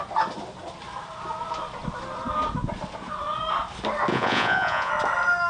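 Chickens clucking, then a rooster crowing in one long call over the last second and a half, just after a sudden loud noise about four and a half seconds in.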